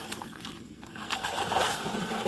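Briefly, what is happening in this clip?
Pond water splashing and trickling as a cast net with fish in it is gathered up and lifted from the water, the trapped fish thrashing in the mesh. The splashing comes in three spells with short lulls between.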